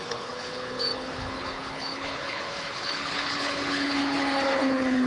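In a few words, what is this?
RC airplane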